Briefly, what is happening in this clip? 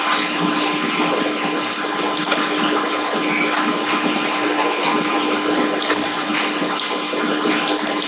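Computer mouse clicking now and then, several times in quick pairs, over a steady background hum.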